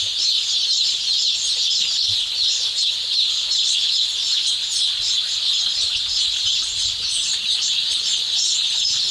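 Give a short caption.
A large flock of day-old broiler chicks peeping continuously, a dense high-pitched chirping chorus.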